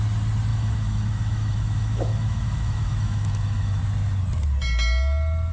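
Cargo truck's diesel engine running steadily, its note dropping lower about five seconds in. At the same moment a steady high tone sounds for about a second.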